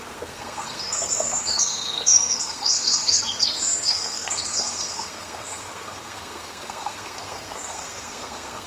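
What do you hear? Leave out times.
Songbirds singing.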